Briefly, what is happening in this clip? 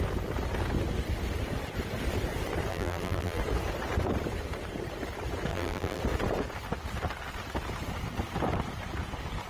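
Wind buffeting the microphone over the low rumble of a moving car, with a few short knocks.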